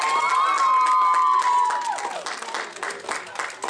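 An audience of children clapping, with one long, high-pitched cheer held for about two seconds at the start before it falls away; the clapping carries on.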